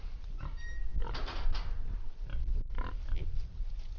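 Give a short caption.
Pigs squealing and grunting.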